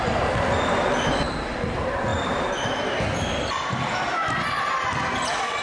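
Basketball game sounds in a gym: a ball bouncing, short high sneaker squeaks and voices.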